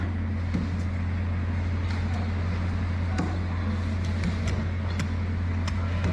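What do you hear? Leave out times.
A heavy cleaver chopping into a sailfish carcass.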